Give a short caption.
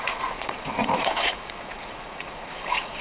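Goats calling: a doe and her newborn twin kids.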